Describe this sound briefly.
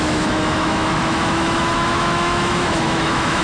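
A 2023 BMW S1000RR's inline-four engine, fitted with the BTMOTO Stage 2 tune and velocity stacks, running steadily while riding along.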